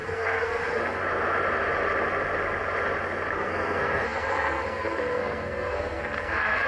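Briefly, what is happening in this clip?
Boosted electric longboard riding on asphalt.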